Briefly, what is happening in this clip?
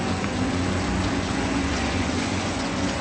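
Caterpillar 365C hydraulic excavator running steadily under load, its diesel engine and hydraulics giving a constant low drone.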